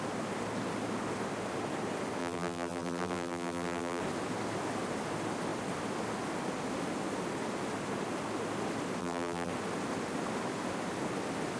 the sound of rushing rapids in a medium-size river
ambience, ambient, birds, field-recording, nature, rapids, river, stream, water